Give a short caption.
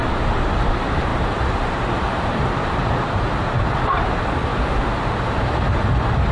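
Steady low rumble and rushing noise of surging tsunami flood water.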